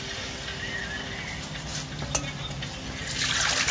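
Water in a stainless steel bowl sloshing and splashing as the bowl is picked up off a steel counter, with a single sharp clink about halfway through and a louder rush of water near the end.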